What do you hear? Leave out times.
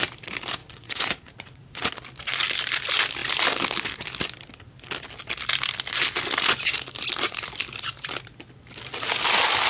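2023 Topps Chrome Cosmic card pack wrappers crinkling and tearing as packs are ripped open and handled, in many short rustles.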